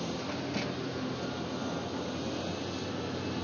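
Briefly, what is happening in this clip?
Diesel engine of a Liebherr R 984C hydraulic mining excavator running steadily under load, a loud drone heard from the operator's cab.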